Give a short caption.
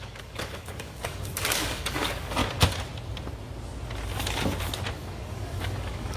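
Brown paper bag rustling and crinkling as rolls of vinyl are packed into it.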